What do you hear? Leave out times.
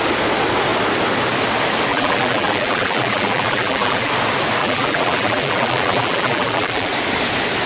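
Steady rush of a small stream running over rocks.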